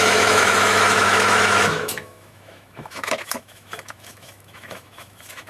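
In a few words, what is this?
milling machine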